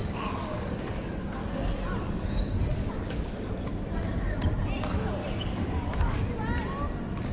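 Badminton rackets striking a shuttlecock in a rally, a handful of sharp hits, with sneakers squeaking on the wooden sports floor. Background voices chatter across the large hall.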